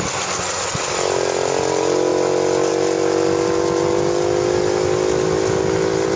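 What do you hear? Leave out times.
Small dirt bike engine running hard at speed.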